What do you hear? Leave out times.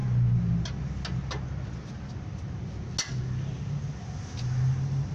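Metal hand tools, a T-handle socket wrench and steel rods, clicking and clinking against a car's front bumper bracket as its bolts are worked loose.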